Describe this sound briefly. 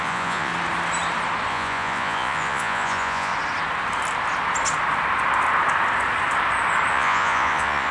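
Small garden birds chirping with short, high calls scattered through, over a steady outdoor hiss, with a few sharp clicks.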